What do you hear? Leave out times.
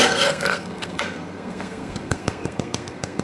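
Plating sounds: a few soft scraping swishes as sauce is ladled onto a plate.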